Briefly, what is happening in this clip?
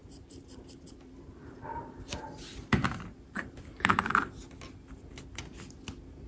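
Small metal paint tins, used as stands for miniature models, being handled, picked up and set down on a cutting mat: light clicks and scrapes.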